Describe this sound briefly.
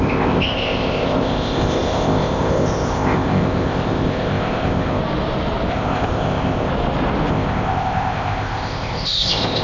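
Go-kart driving around an indoor track, heard from the driver's seat: a steady rolling rumble of wheels and drive with a faint whine that rises and falls with speed.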